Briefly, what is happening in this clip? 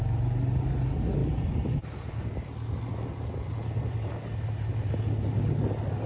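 ATV engine running while riding along, a steady low rumble.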